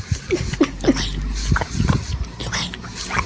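A pug giving three short whimpers about half a second in, among snuffling and small clicking sounds.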